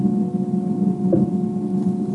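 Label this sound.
hum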